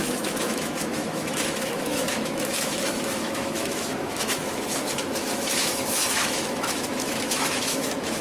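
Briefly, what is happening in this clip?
Boerboel puppies scrabbling about on newspaper: the paper rustling and crinkling under their paws over a steady low hum.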